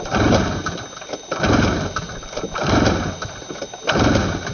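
Two-stroke snowmobile engine being cranked by its recoil pull-starter, four pulls a little over a second apart, each a brief whirring crank that never catches. The engine is flooded with fuel in the crankcase and is being cranked with the fuel line off to clear it.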